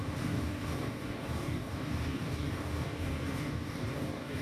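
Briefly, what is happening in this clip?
427 cubic-inch small-block Chevy stroker V8 idling on an engine dyno at about 700 rpm, with a steady but choppy, uneven idle from its performance camshaft.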